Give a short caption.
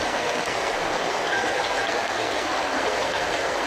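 Steady rush of a stream or river flowing.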